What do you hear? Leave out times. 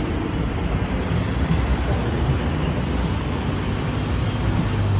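Outdoor city ambience dominated by the steady low rumble of motor traffic.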